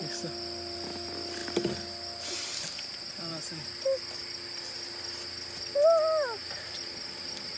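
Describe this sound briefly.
Steady high-pitched chorus of insects.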